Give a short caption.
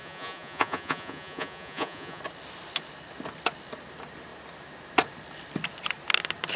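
Irregular sharp clicks and light taps from a stainless steel dive watch and its link bracelet being handled between fingers and set down.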